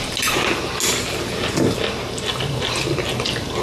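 Close-up eating sounds: people chewing pasta, with a few short sharp clicks of cutlery on a ceramic bowl.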